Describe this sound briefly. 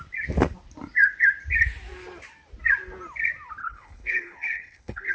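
A campo troupial (currupião) singing a long series of short, clear whistled notes, mostly in pairs and small groups.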